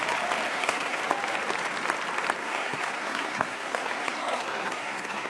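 An audience applauding, the clapping slowly dying down.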